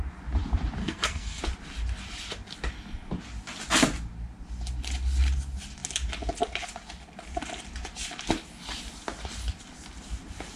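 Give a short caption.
Vinyl LP records in plastic sleeves being handled and shuffled: on-and-off rustling and crinkling of plastic with small clicks as the sleeves slide against each other.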